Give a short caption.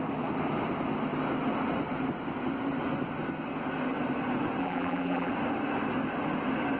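Alstom NS 74 rubber-tyred metro train running steadily at speed through a tunnel.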